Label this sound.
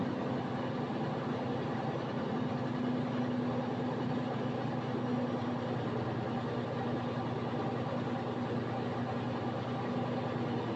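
truck engine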